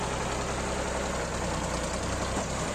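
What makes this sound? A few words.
tractor engine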